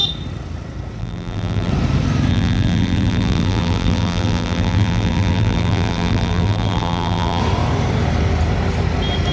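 Street traffic: motor scooters, cars and an auto-rickshaw running past with a steady engine rumble that swells about one and a half seconds in. A couple of short horn toots come in the second half.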